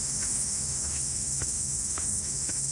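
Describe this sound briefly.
A steady, high-pitched insect chorus, with faint scattered ticks over it.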